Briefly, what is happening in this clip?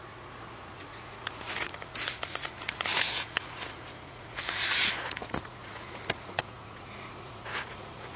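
Steady low electrical hum of running aquarium equipment.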